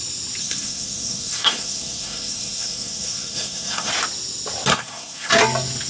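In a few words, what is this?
peanut plants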